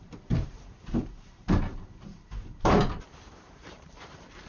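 Heavy footsteps knocking on a wooden floor, three steps, then a door slamming shut about three seconds in, the loudest bang.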